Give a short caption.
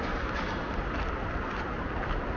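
Steady outdoor city noise dominated by a low traffic rumble, with wind buffeting the microphone.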